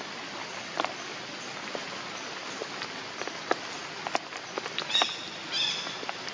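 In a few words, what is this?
forest ambience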